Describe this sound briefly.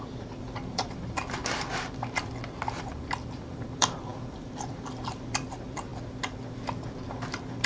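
Eating sounds close to the microphone: chewing, with scattered soft irregular clicks and taps of wooden chopsticks picking food from the tray, over a faint steady hum.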